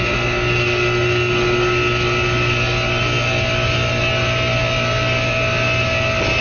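A steady electrical hum that holds unchanged throughout, with a faint click about six seconds in.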